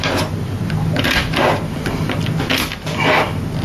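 Zen Magnets neodymium magnet spheres clicking and rubbing as a flat sheet of them is sliced into long straight strips with the edge of a thin card. A few sharp clicks stand out, the loudest about a second and a third in and again near three seconds.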